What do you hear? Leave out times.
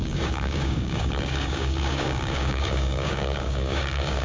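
Radio-controlled model aerobatic airplane flying close by, its motor and propeller rising and falling in pitch again and again as it passes and climbs, over a steady low drone through much of it.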